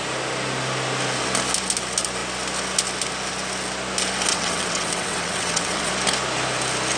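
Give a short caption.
Arc welding on steel: the arc's steady crackle and hiss as a bead is run, with a low steady hum underneath.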